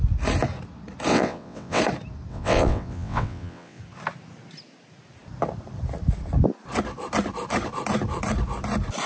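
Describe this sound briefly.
Chef's knife cutting a shallot and garlic on a wooden cutting board: a series of sharp, uneven knife strikes against the board, with short pauses between runs.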